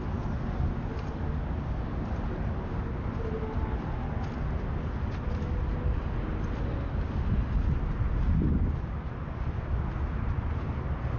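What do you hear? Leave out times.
Outdoor ambience: a steady low rumble of road traffic.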